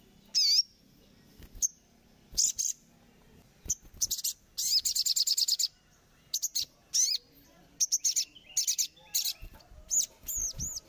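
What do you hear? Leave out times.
Male olive-backed sunbird (sogon) singing.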